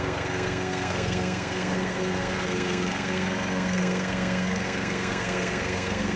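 Small gasoline walk-behind push lawn mower engine running steadily at working speed while the mower is pushed through long grass.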